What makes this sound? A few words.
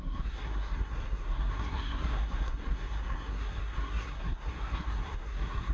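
wind noise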